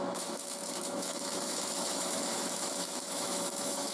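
Stick welding arc crackling steadily, starting abruptly about a third of a second in. The rod is run slowly at 110 amps, hot enough to burn a hole right through the steel.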